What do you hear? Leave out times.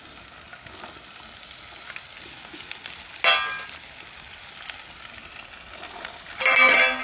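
Fresh green peas frying in a pot over a wood fire, with a steady faint sizzle. A steel spoon and plate clink against the pot as the peas are tipped in.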